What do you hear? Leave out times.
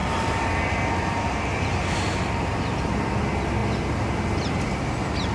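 Steady outdoor ambience.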